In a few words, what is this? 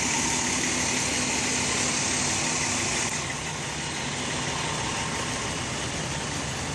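fire truck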